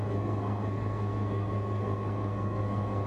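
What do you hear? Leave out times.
Light piston helicopter running steadily close over the runway: engine and rotor drone with a strong low hum.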